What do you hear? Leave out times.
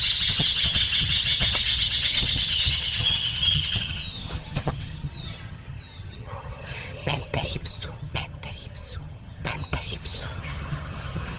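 Birds singing among trees.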